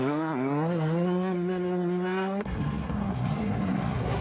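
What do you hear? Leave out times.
Rally cars passing one after another at full racing speed, engines revving hard, their pitch climbing and dropping with throttle and gear changes.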